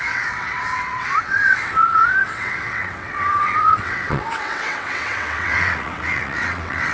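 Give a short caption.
A series of short, high whistled notes, some wavering and gliding up and down, coming at irregular intervals.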